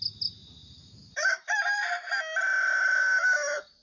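A rooster crowing once: a loud call starting about one and a half seconds in, broken at first and then a long held note that stops shortly before the end. High-pitched small bird or insect chirps come before it, with a faint low hum.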